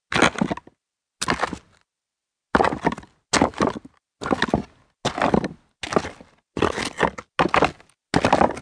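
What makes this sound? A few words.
footsteps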